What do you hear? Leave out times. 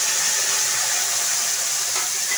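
Ground masala paste hitting hot mustard oil in a steel kadai.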